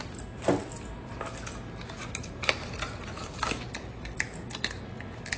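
Light, irregular clicks and taps of makeup packaging being handled and set down.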